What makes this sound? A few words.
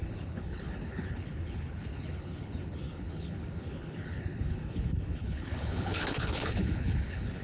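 pigeon wings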